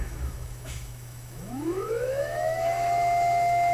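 A low rumble with a few thuds in the first second, then a tone that rises smoothly over about a second and a half and holds steady at a high pitch, like a siren winding up.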